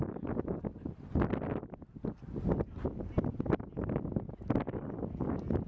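Wind buffeting a camcorder's microphone: a loud, gusty rumble with irregular crackling.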